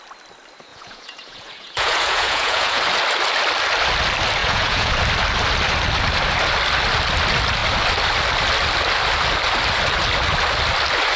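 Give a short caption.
Small birds calling faintly in short, quickly repeated downward chirps.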